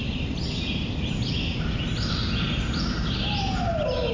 E Cherokee Dr Youngstown, Ohio - Summer Thunder
I'm visiting my parents during the Covid-19 pandemic, sleeping in my childhood bedroom which has a porch off the back that faces Mill Creek Park. I loved listening to thunderstorms as a kid. So when one started, I set up my shotgun Mic and hit record. I believe I also caught the call of a Great Horned Owl and a bird I don't know.
Ohio, United States of America, 11 July 2020